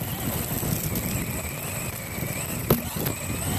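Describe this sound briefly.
Onboard sound of a Traxxas Slash Fox 4WD 1/10-scale short-course RC truck being driven, with its electric motor whining up and down in pitch under a loud rush of wind and tyre noise at the mounted camera.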